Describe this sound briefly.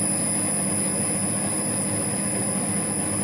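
Metal lathe running under power in screw-cutting feed, a steady whine with several held tones, as an internal threading tool takes the final spring pass through a 5 tpi Acme thread in a bronze nut.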